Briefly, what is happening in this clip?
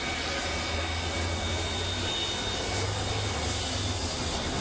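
Boeing 727-200's three Pratt & Whitney JT8D jet engines running as the plane moves on the ground: a steady rush with a high, even whine.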